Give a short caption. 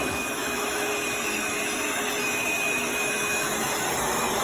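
Dirt Devil upright vacuum cleaner running continuously as it is pushed over carpet. It makes a steady rush of air with a high motor whine on top.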